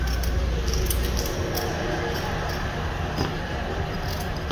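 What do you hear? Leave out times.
Knife peeling a red potato held in the hand: faint scraping cuts and small clicks.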